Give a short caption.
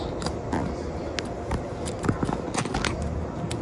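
Plastic parts of a pull-back toy car clicking and rubbing as they are handled and fitted back together: scattered light irregular clicks.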